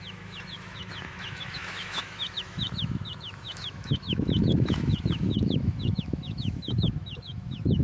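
Grey francolin chick peeping: a steady run of short, high, downward-sliding peeps at about four a second. From about two and a half seconds in, loud low muffled rumbles sound under the peeps.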